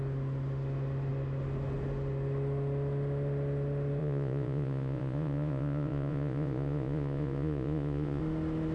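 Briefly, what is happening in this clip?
Citroen Saxo race car's four-cylinder engine running under load.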